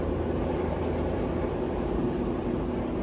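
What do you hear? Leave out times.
Car engine running with a steady drone and low rumble, heard from inside the cabin.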